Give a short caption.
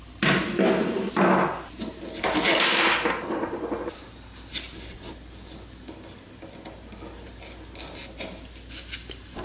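Paint spraying onto a hanging sheet-metal grinder part: quick short hissing bursts.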